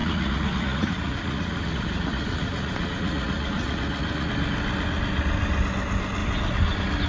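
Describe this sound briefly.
John Deere 2038R compact tractor's three-cylinder diesel engine running steadily at low speed as it climbs a hill with a loaded front bucket.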